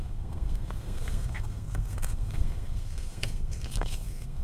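Paper cutouts being handled and sorted: soft, scattered rustles and light taps of paper.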